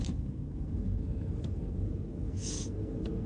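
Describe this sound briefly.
Car driving on a winding road, heard from inside the cabin: a steady low engine and road rumble.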